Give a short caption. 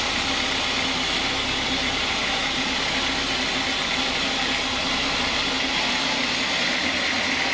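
Band sawmill running, its blade cutting lengthwise through a large wooden beam: a steady machine drone with a high whine.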